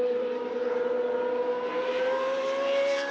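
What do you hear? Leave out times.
Naturally aspirated V8 single-seater race car engines running at high revs on the circuit.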